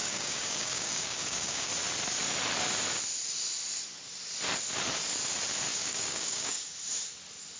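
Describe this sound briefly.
A compressed-air nozzle at about 7 bar blasts a hand-held ball bearing, spinning it at very high speed: a loud, steady hiss with a high whine, sounding like a jet engine.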